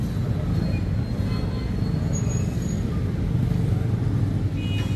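Steady, loud low rumble of busy street noise, traffic-like, with indistinct voices mixed in and a few faint short high-pitched tones.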